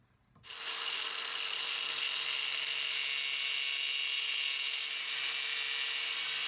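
Angle grinder with a cut-off wheel slicing through a metal bolt clamped in a vise. It starts about half a second in, then a steady high grinding over a constant motor whine.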